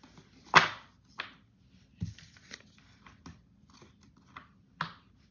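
Scattered knocks and clicks of small objects being handled and set down, the loudest about half a second in, followed by several lighter ones.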